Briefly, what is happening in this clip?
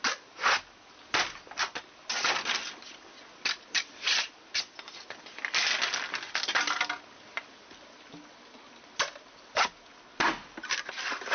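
A large knife chopping into green bamboo poles with sharp strikes at irregular intervals, with several longer stretches of cracking and tearing as the poles split lengthwise into strips.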